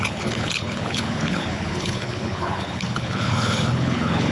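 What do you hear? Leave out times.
Close-up eating sounds: wet chewing and lip-smacking, with scattered short mouth clicks, while papaya salad is eaten by hand.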